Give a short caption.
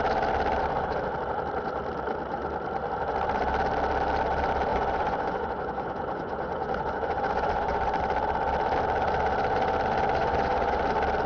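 Motorcycle engine running while under way, a steady loud drone that swells and eases a few times as the ride goes on.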